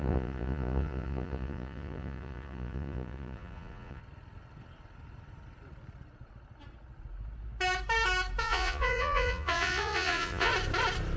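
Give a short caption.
Road traffic noise.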